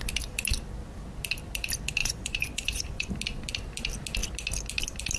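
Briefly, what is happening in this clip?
Small cosmetic packaging handled right at the microphone.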